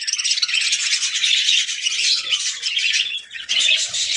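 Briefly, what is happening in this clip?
A flock of budgerigars chirping and chattering non-stop, many birds calling over one another at once.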